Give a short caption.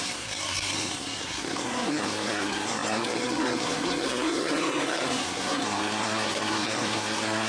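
ATV engine running under throttle, its pitch dropping and climbing back again several times.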